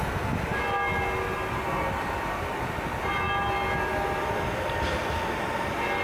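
Bells ringing in three bursts of overlapping tones, over the low rumble of an approaching ETR 425 Coradia electric multiple unit.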